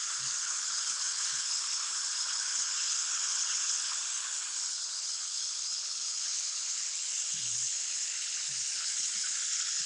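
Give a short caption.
Battery-powered Thomas & Friends toy engines running on plastic track: a steady high whirring hiss with scattered soft knocks.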